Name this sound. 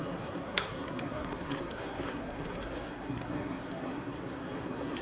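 handling noise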